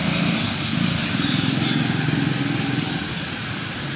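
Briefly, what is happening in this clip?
A steady low engine hum runs throughout.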